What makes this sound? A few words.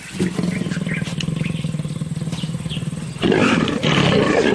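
leopard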